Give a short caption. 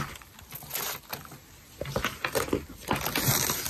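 Cockatiels' beaks and feet tapping, clicking and scratching on a wooden tabletop and at the things on it, an irregular run of light taps and clicks with scraping in between.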